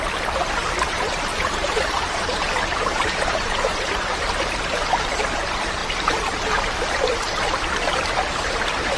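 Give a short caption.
Small stream trickling over rocks in a little cascade: a steady rush of running water with scattered small splashes and drips.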